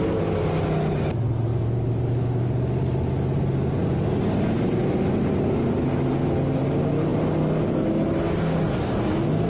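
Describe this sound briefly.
Dirt-track hot mod race car's engine heard from inside its cockpit at racing speed.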